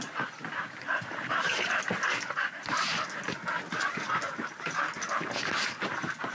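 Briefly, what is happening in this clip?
Two wheaten terriers play-fighting, making continuous rough dog vocal noises.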